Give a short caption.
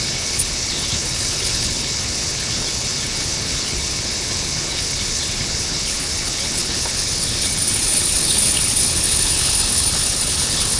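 Steady outdoor hiss.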